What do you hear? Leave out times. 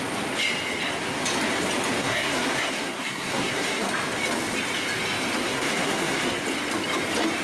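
Bottling line running: a steady clatter of machinery, with many small clinks and knocks of glass bottles moving along the conveyor through the filling and capping machines.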